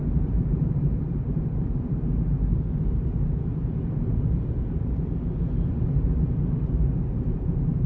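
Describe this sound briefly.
Car driving along a paved road, heard from inside the cabin: a steady low rumble of tyre and road noise, with a few faint clicks.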